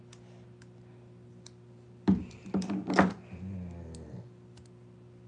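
A few sharp clicks and taps about two seconds in, with a short wordless vocal sound, over a steady low hum.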